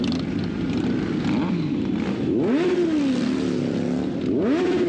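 A pack of sport motorcycles idling and creeping along together, with one engine revved twice, its pitch climbing quickly and sinking back each time.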